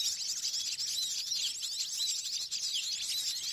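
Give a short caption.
Bird-lure recording of agitated wild birds: a dense, continuous chorus of many small birds twittering and chirping at high pitch.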